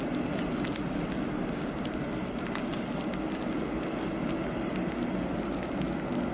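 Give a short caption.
Rain falling steadily, pattering with many small crackling drop ticks over a steady low rumble.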